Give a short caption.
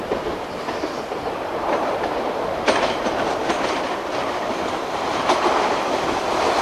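E5 series Shinkansen train pulling into the station.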